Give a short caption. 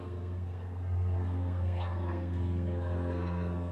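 An engine droning: a steady low hum with a few higher tones above it that drift a little in pitch.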